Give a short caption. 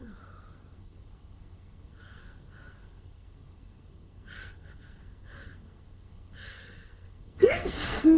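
A sick person sniffing and breathing in short catches several times.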